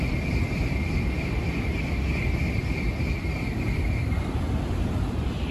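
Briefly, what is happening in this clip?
Shinkansen bullet train running through a station at speed without stopping.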